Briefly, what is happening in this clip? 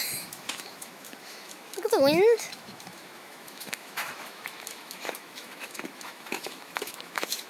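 Footsteps on stone paving slabs: faint, scattered taps.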